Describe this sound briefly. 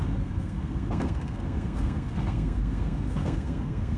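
JR Kyushu 819 series battery-electric train running, heard from inside at the front.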